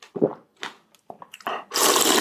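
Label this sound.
noodle slurping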